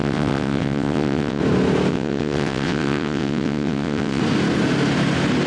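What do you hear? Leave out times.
Big motorcycle engines running and being revved.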